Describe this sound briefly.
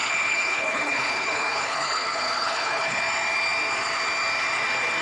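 HO scale model train rolling along the track: a steady whine over an even rolling rumble, picked up close by a camera riding on the train.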